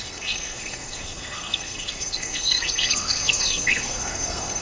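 Birds chirping in outdoor ambience: many short, quick calls of varying pitch, busiest in the middle. A faint steady high tone sits beneath them.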